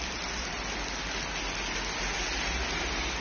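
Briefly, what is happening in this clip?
Heavy rain falling on paving and a wet street, a dense steady hiss.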